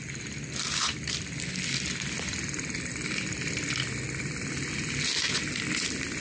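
Battery-powered toy train locomotive running on plastic track, a steady low motor hum with a couple of sharp clicks, as it pulls its wagons on a nearly flat battery.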